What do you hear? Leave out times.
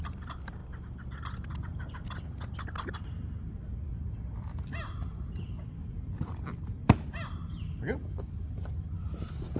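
Straps and buckles being worked as a dry bag is cinched down onto a motorcycle's rear seat: rustling and small clicks.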